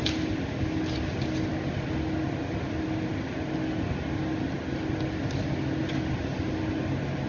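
Steady low machine hum with two constant tones over a rushing noise, with a few faint clicks over it.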